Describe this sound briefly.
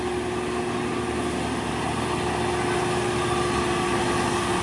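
Diesel engines of heavy Hino trucks running steadily.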